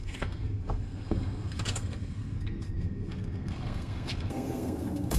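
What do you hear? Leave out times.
A cabin door being unlatched by its lever handle and pushed open.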